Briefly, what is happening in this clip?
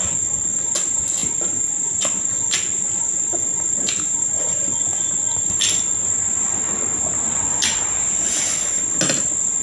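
Steady high-pitched trill of crickets, with a handful of sharp clicks and smacks from someone eating rice and dal by hand off a steel plate.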